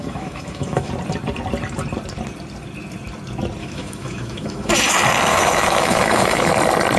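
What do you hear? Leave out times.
Bean Animal aquarium overflow recovering from a power loss: water trickling and dripping in the PVC standpipes of the overflow box.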